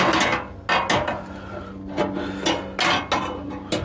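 A loose sheet-steel fender section being handled and set against a bench: a series of short, sharp metallic knocks and clunks at irregular intervals.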